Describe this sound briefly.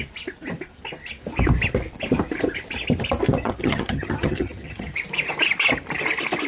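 A brood of Silver Appleyard, Welsh Harlequin and Rouen ducklings peeping while they eat peas from a dish, with many quick clicks and taps of bills against the dish and bedding.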